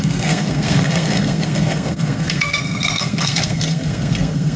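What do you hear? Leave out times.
Raw chops frying in a pan.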